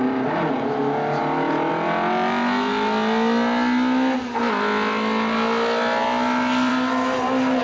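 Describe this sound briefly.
Fiat 127 Sport rally and hillclimb cars' small four-cylinder engines revving hard over several separate passes. The engine note climbs as the car accelerates through the gears and drops with each shift and each lift for a corner.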